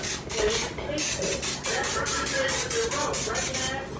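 Aerosol cooking spray hissing onto a metal muffin pan in quick, repeated short spurts as each cup is coated.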